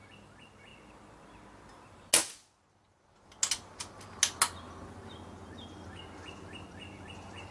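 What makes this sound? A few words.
air rifle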